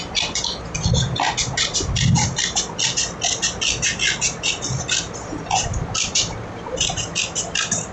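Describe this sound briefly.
Scissors cutting a circle out of a sheet of A4 paper: a long run of quick, crisp snips as the blades close again and again, with a few soft low thumps.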